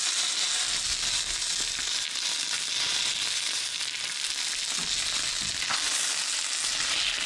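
Pre-marinated chicken sizzling as it fries on the stove: a steady hiss with a few faint pops, the heat high enough that it is close to burning.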